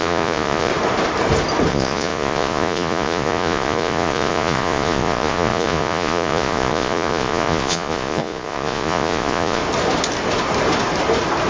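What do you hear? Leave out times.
Steam-powered sawmill running: the log carriage clattering along its track with the saw and machinery going, a steady din with a low hum.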